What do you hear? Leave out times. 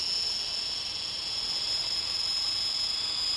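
Micro electric RC helicopter flying, its small motors and rotors giving a steady high-pitched whine that wavers slightly in pitch.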